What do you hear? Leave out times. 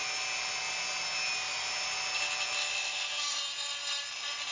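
Dremel 4000 rotary tool with a porting bit grinding out the ports of a Chinese 80cc two-stroke bicycle engine's cylinder: a steady high whine with grinding.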